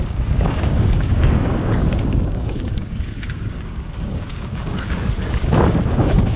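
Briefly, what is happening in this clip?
Mountain bike riding fast down a dirt trail: wind rushing over the microphone and a low rumble from the tyres on the ground, with scattered clicks and knocks as it goes over bumps.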